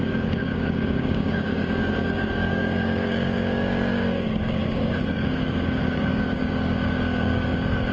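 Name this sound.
motorbike engine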